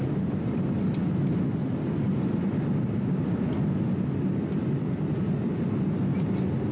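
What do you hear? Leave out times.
Steady cabin drone inside a Boeing 787-10 airliner: engine and airflow noise, even and unbroken, deep in pitch.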